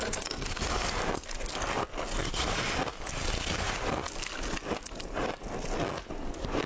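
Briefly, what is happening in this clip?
Close-miked biting and chewing of a chunk of packed white freezer frost, crushed between the teeth in a dense run of crunches.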